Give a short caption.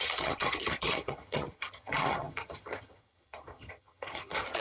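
Quick, irregular clicking and rattling, like small objects being handled or knocked about.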